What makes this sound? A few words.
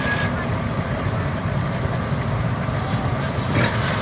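car engine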